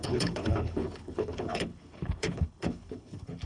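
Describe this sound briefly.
Metal clicks, knocks and rattling from a hand working the door handle and lock linkage inside a BMW E36 door shell.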